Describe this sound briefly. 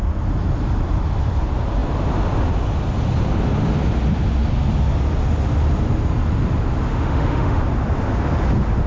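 Car driving, heard as a steady rumble of wind and road noise with wind buffeting the microphone. It swells slightly now and then.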